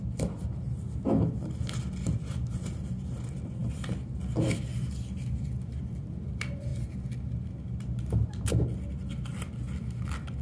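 Small, irregular clicks and rustles of paper and tape being handled and pressed together on a tabletop, over a faint steady low hum.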